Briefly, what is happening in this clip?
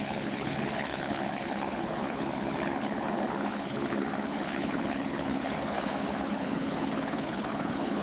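Aérospatiale AS355F2 TwinStar helicopter in a low hover, its twin Allison 250 turboshaft engines and main rotor running steadily at flight power. The rotor and turbine noise is loud and even.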